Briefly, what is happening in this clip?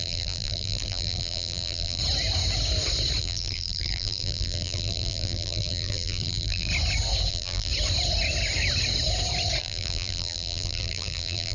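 Steady chorus of crickets and other insects, a continuous high trill.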